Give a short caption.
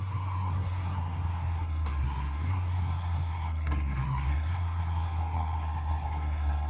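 Lada with a straight-cut sliding-mesh (dog-type) gearbox accelerating hard from inside the cabin: a gear whine and the engine rise in pitch through each gear.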